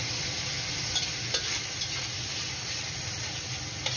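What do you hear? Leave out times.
Peeled shrimp sizzling in hot oil in a pan, stirred and turned with a slotted metal spatula that scrapes and taps against the pan in frequent, irregular clicks over a steady hiss.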